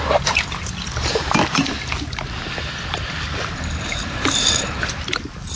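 Water sloshing and splashing around a floating plastic bait bucket as it is handled, over a steady low rumble. Two sharp plastic knocks a little under one and a half seconds in, as the bucket's lid is shut, with scattered small clicks after.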